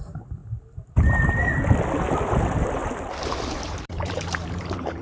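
Water splashing and rushing around a kayak's hull as it drops through a lock cut and is paddled on. The sound breaks off at sharp cuts, and a steady low hum takes over about three and a half seconds in.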